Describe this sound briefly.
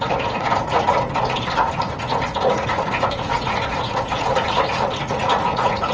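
Gas burner under a pan of frying oil running with a steady rushing roar while the oil heats.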